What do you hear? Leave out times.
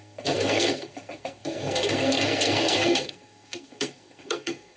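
Electric sewing machine stitching in three short runs, stopping and starting: a back-and-forth reinforcing backstitch at a pocket opening.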